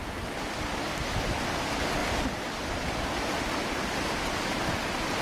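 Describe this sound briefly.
Steady rush of the Firehole River's riffles and the steaming hot-spring runoff pouring down the bank into it, with wind on the microphone.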